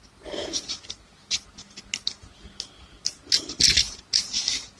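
Plastic LEGO bricks clicking against each other as a small sub-assembly is handled and a piece is pressed into place: a scattering of small clicks, busiest and loudest about three and a half to four and a half seconds in.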